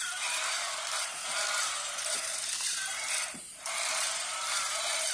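Walking toy Spinosaurus's small electric motor and plastic gears whirring and clattering as its legs step. The sound drops away for a moment about three and a half seconds in, then resumes.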